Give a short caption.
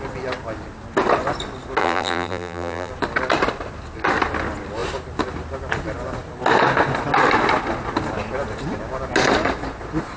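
Frontenis rally.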